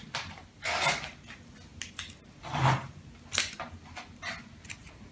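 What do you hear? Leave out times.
Thin printed card clicking, snapping and rustling as a cardboard border strip is worked free and cut, in irregular sharp clicks with a couple of longer rustles.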